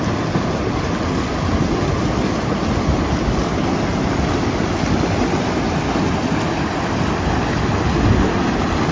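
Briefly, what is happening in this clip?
Mountain creek rushing and splashing over boulders: a steady, continuous rush of water.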